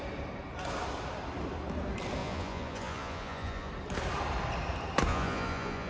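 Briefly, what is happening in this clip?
Badminton rackets striking a shuttlecock during a doubles rally in an indoor hall.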